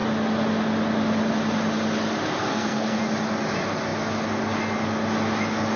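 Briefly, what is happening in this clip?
Truck-mounted borewell drilling rig running loud and steady: its engine and air compressor drive the drill while compressed air blasts water and mist up out of the borehole with a constant rushing hiss.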